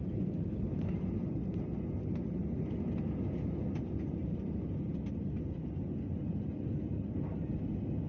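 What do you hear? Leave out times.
Jet airliner taking off, heard from the cabin beside the wing: the engines at takeoff power make a loud, steady, low rumble through the takeoff roll, the liftoff and the initial climb.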